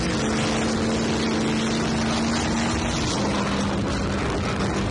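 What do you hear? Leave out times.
Ford F-250 pickup's engine revving hard as the truck spins donuts in snow.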